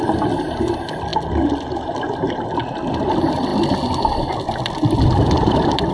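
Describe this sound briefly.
Scuba divers' regulator exhaust bubbles gurgling, heard underwater.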